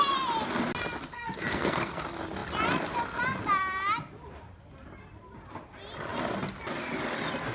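Young children's voices calling out and squealing as they play, in several short high-pitched bursts, quieter for a couple of seconds past the middle.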